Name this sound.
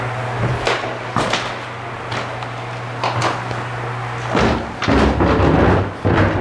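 footsteps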